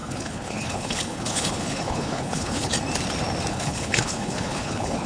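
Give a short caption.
Aluminium mess tin boiling over on the stove: steady bubbling and sputtering, with scattered sharp crackles and faint hissing as the overflow spits on the hot metal.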